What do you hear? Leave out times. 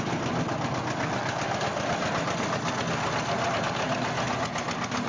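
Two-cylinder air-cooled Petter PH2 diesel of a 1976 Benford dumper running steadily as the dumper drives along.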